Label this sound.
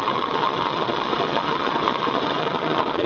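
jigsaw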